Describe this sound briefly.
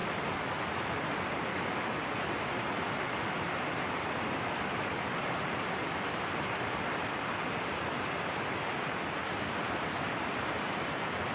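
MAN B&W auxiliary diesel generator running steadily under load, heard close up as a loud, even wash of machinery noise with no separate firing beats.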